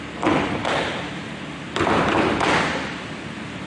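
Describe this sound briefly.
Tap shoes of four dancers striking the stage floor in a tap routine: runs of quick taps and heavier stamps.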